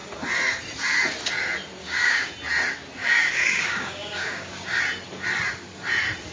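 A crow cawing over and over, about a dozen harsh caws at roughly two a second.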